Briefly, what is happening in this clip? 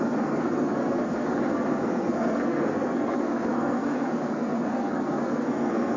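A steady, unchanging low rumbling noise with no events in it.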